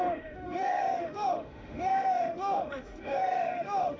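Crowd of spectators chanting in rhythm, a loud two-part shout about once a second.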